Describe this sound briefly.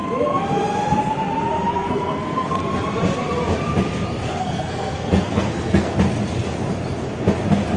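A Series 4000 electric suburban train pulling out of the station. Its traction motors whine in several tones that climb in pitch as it accelerates.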